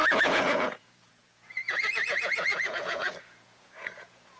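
Horse whinnying twice: a short call at the start, then a longer quavering whinny from about two seconds in.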